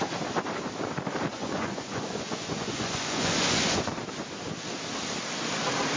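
Strong gusty wind rushing, with a louder gust about three and a half seconds in.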